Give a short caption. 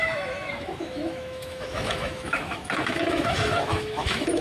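Domestic fowl calling.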